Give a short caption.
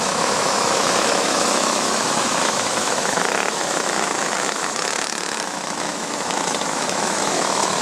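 A pack of flathead-class racing go-karts running together at racing speed on a dirt oval, their small engines making a steady, loud, dense buzz.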